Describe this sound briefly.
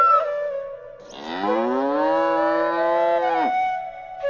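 Farm-animal calls.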